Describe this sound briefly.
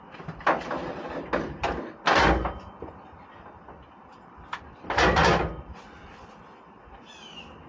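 Four loud clunks and knocks, as of hard objects being moved and set down.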